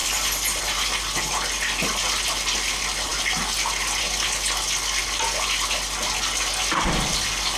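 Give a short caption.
Gloved hand stirring a thick, freshly mixed caustic soda and xanthan gum solution in a stainless steel bowl: a steady wet swishing.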